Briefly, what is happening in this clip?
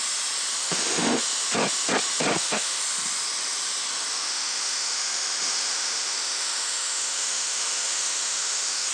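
Angle grinder running, its abrasive disc grinding a steel drill chuck key with a steady hiss that dips and swells as the disc is pressed on and eased off.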